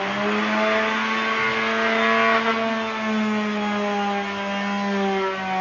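Electric orbital finishing sander with a square pad, spinning up at the start and then running steadily with a hum, its sanding pad hissing against a wooden tabletop.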